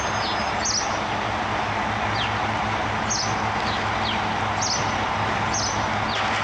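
Small birds chirping: short high chirps every second or so, with a few quick falling whistles, over a steady background hiss. A short clatter comes about six and a half seconds in.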